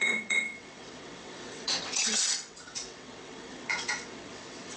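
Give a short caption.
A metal teaspoon clinking and scraping against glass as activated yeast is scraped out of a drinking glass into a three-litre glass jar: a dozen or so separate sharp clinks and taps, several with a short ring.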